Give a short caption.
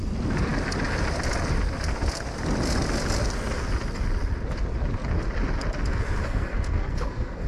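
Wind rushing over an action camera's microphone as a mountain bike runs fast down a dirt jump trail, with tyres rolling on dirt and gravel.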